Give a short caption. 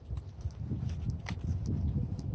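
Wind rumbling on the microphone in uneven gusts, with scattered light clicks.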